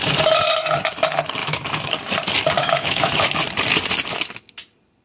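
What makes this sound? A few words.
frozen berries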